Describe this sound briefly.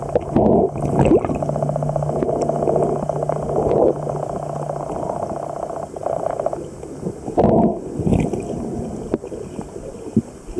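Underwater sound through a camera housing.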